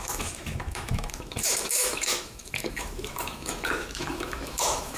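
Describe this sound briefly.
Close-miked eating sounds: wet chewing and biting of soy-sauce-marinated seafood, with irregular clicks and clinks of cutlery and dishes.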